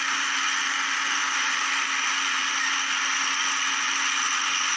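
Small electric motor and plastic gearbox of a remote-control toy excavator running continuously, a steady whir with a faint hum beneath, as the arm and cab are driven.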